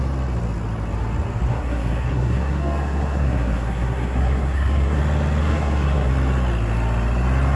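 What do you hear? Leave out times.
Kubota tractor diesel engines working a field under load, one passing close by.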